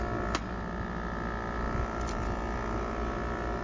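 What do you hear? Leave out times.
Air-conditioning condenser unit running with a steady hum from its compressor and fan, already cooling the suction line.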